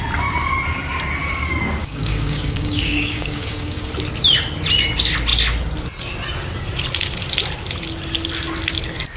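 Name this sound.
pouring water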